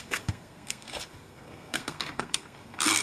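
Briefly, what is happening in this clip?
Hand ratchet with a socket on the big nut of a roll-center adjuster: light metal clicks as the socket is handled and fitted.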